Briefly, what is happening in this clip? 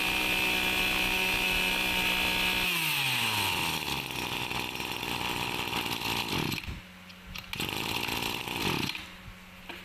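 Two-stroke engine of a used Japanese Maruyama 26cc brush cutter test-run.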